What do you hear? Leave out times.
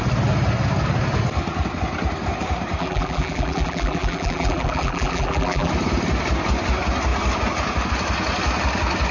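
Single-cylinder diesel engine of a công nông farm truck, rated 24 hp, running under load as the truck hauls sand. It holds a steady low drone.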